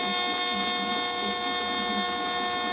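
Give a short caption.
AC TIG welding arc buzzing steadily while a bead is laid along an aluminum radiator tank seam.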